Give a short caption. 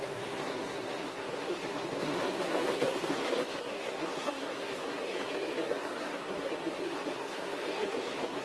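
A long train of stainless-steel passenger and baggage cars rolling past close by, giving a steady, even noise of wheels on the rails.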